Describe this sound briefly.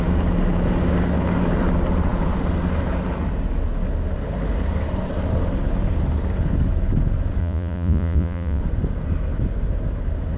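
Two UH-60 Black Hawk military helicopters flying low overhead, their rotors and turbines making a steady droning beat.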